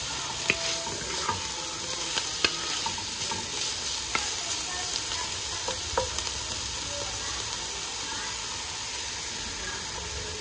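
Onions, garlic, wiri pepper and thyme sizzling in oil in an enamelled cast-iron pot, with a wooden spoon stirring and clicking against the pot. The stirring stops about two-thirds of the way through, leaving a steady sizzle.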